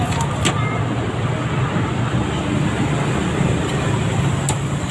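Steady rumble of passing road traffic. Two sharp clicks cut through it, one just under a second in and one near the end.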